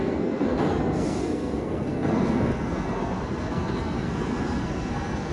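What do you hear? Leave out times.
New York City subway train passing through the station at speed. Steel wheels clack over the rail joints, and there is a faint wheel squeal.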